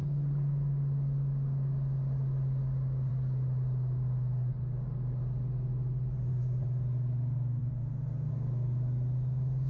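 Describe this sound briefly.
Car engine droning at steady cruising revs, heard from inside the cabin over tyre and road rumble.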